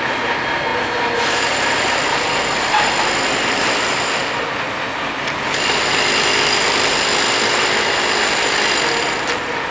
L'Aquila, Piazza Palazzo - 2017-05-29 08-Pzza Palazzo
29 May 2017, 15:00